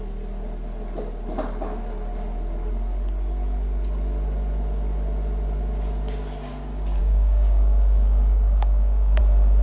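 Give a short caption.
Skar Audio VVX12 12-inch subwoofer in a 6th order bandpass enclosure playing a steady, very low sine test tone from a tone generator.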